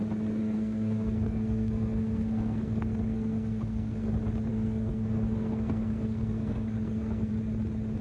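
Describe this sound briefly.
Stock four-cylinder engine of a manual Chevrolet S10 pickup droning at steady revs while driving.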